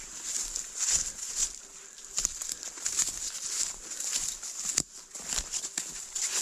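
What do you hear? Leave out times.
Footsteps crunching through dry leaf litter and brushing through woodland undergrowth, over a steady high-pitched hiss.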